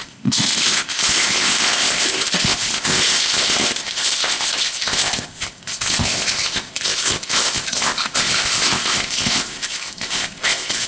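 Thin aluminium kitchen foil crinkling and crackling as it is folded and crimped by hand around a fish, with a few brief pauses.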